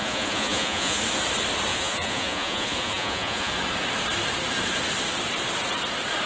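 James Watt & Co sewage pumping engine in motion, its moving machinery making a steady, even rushing noise with no distinct beat.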